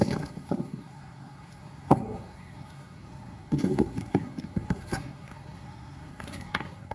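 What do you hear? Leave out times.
Sledgehammer striking old, very hard poured concrete.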